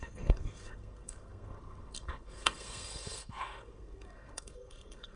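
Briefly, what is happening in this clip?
Close-up eating sounds: chewing and slurping of instant noodles, with scattered small clicks of a spoon.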